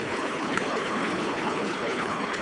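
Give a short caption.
Whitewater of a river rapid rushing steadily, a constant even roar of broken water around a canoe surfing a standing wave.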